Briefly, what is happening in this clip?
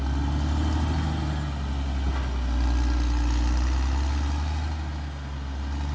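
CAT D6R XL crawler bulldozer's diesel engine running under load as it cuts and pushes soil.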